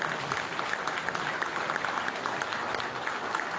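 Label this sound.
applause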